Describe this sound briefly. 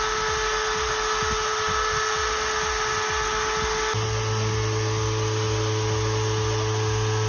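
Small DC-motor table fan running.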